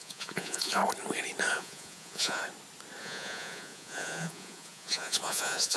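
A man whispering, with a few sharp mouth clicks about half a second in.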